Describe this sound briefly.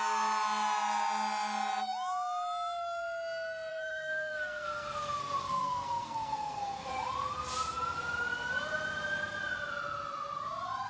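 Seagrave fire engine sirens wailing, several rising and falling at once, as the trucks respond to a call.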